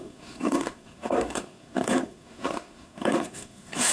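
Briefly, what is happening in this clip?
Close-miked biting and chewing of crunchy fried food: sharp crunches at irregular intervals.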